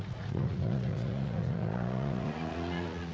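A car engine running with a steady low drone, its pitch rising from about one and a half seconds in as it accelerates.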